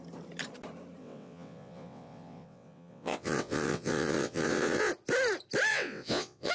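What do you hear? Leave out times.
Impact wrench fired in a string of short bursts, its motor whirring up and down with rattling hammer blows as it loosens the bolts of an old BMW gearbox casing.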